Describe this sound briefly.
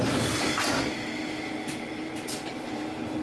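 Diesel railcar standing at a station with its engine idling.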